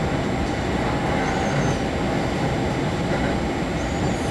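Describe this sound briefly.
Running noise of a train heard from inside the passenger car: a steady rumble of wheels on the rails, with a few faint, brief squeals from the wheels.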